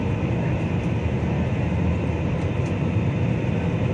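Steady cabin noise of a jet airliner in flight: an even, low rumble of engines and airflow heard from inside the cabin.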